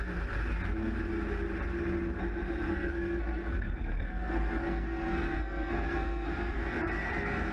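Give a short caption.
Onboard sound of a Sprite/Midget race car's four-cylinder engine running hard, the note climbing in pitch and stepping back down at gear changes, over a steady rush of wind through the open cockpit.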